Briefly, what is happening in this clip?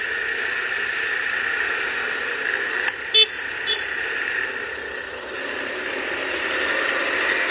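Steady running noise of a vehicle on the road.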